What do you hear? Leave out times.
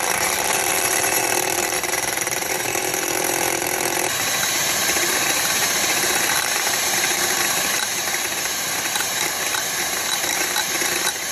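Electric hand mixer running, its twin beaters whipping a cocoa and sugar mixture in a ceramic bowl.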